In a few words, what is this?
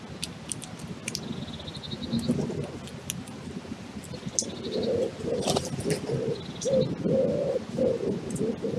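pigeon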